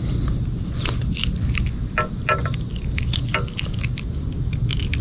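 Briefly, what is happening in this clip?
Insects trilling as a steady, high-pitched drone.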